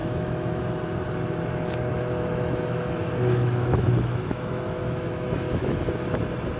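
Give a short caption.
Claas Jaguar 870 self-propelled forage harvester chopping grass from a swath.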